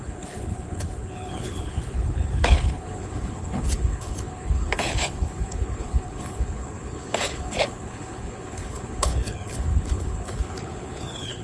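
Metal kitchen tongs clicking against a stainless steel taco holder a handful of times, a couple of seconds apart, as filling is dropped into the shells, over a low rumble. A few faint, short high chirps come about one and a half seconds in and again near the end.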